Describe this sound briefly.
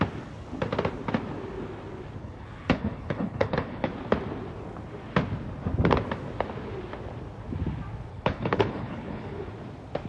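Aerial fireworks display: shells bursting in a string of sharp bangs, each with a rumbling echo.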